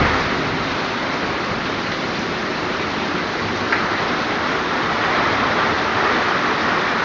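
Heavy tropical-storm rain pouring steadily, a dense even hiss, with water running off a veranda awning. A gust buffets the microphone with a low rumble right at the start.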